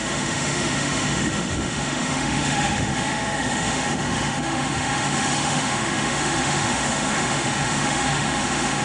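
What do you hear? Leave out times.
John Deere 135G excavator's diesel engine running steadily under load, with a steady high hydraulic whine, as it lifts a fiberglass pool shell.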